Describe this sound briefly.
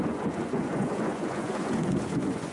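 Thunder rumbling after a lightning flash.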